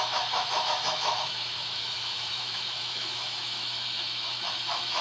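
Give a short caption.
Model steam locomotive's sound decoder chuffing over a steady steam hiss and a low hum.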